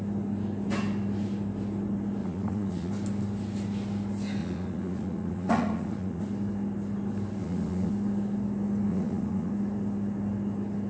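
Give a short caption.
Steady electrical hum from running kitchen machinery: an even low drone with no change in pitch. A few faint light clicks and taps sound over it.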